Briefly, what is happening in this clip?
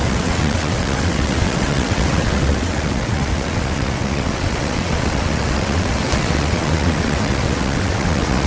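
Steady rushing of a fast mountain stream, an even, loud noise with no let-up that covers all other sounds.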